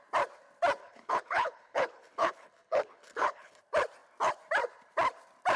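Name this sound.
dog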